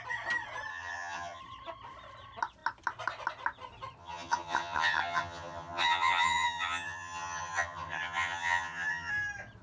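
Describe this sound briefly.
Gamecock roosters crowing again and again, several birds overlapping, with quick runs of clucks between the crows.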